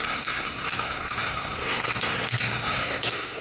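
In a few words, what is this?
hex key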